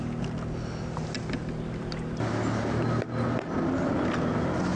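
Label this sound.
engine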